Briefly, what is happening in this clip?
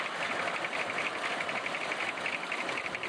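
Ronaldson Tippett one-bag travelling chaff cutter running under belt drive, a loud, steady, dense mechanical clatter.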